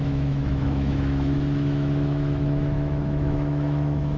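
Outboard motor driving a small boat along at steady speed: an even, unchanging drone.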